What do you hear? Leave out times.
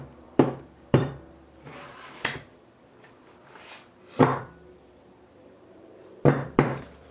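Spiral-bound sketchbook knocking and bumping against a tabletop as it is tilted and moved about, about nine sharp knocks at uneven intervals.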